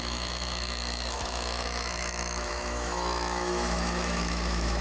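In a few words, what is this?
mortiser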